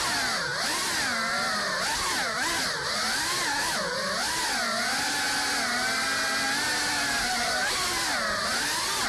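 GEPRC Cinelog 35 ducted FPV quadcopter's brushless motors and propellers whining, the pitch swinging up and down constantly as the throttle changes. The level drops briefly twice near the end as the throttle is cut.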